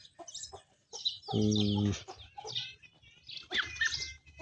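Chickens clucking, with many short high chirps scattered throughout. A short low droning call, the loudest sound, comes about a second in.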